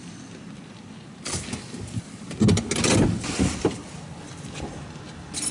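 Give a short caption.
Inside a parked car.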